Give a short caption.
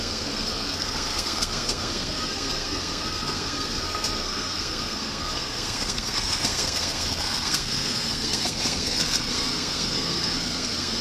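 Cabin noise of a car driving across lake ice: a steady engine drone and tyre noise, with scattered rattles and knocks from the body.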